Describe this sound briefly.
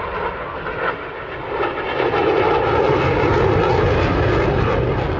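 Jet noise from a Panavia Tornado's twin RB199 turbofan engines as it flies past overhead.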